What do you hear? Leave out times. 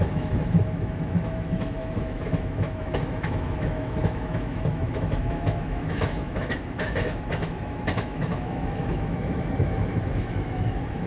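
Inside a 1999–2000 Adtranz M-4 subway-elevated car in motion: a steady low rumble of wheels on rail.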